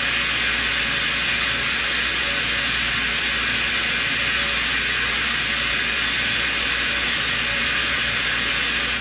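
Star SR-32J CNC Swiss lathe's power-driven tool spindles running at 5,000 rpm: a steady, high whir with hiss, which drops away sharply near the end as the spindle stops.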